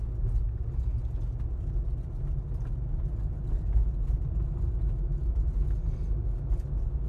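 Jeep engine running steadily with low road and tyre rumble, heard from inside the cabin while cruising down a mountain road held in manual fourth gear.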